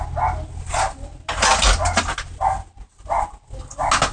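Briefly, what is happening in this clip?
A dog barking in short, repeated yaps, with a few sharp knocks from things being handled.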